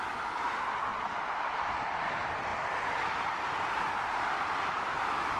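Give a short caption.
Jet engines of a Boeing 767-300ER running at taxi power as the airliner turns.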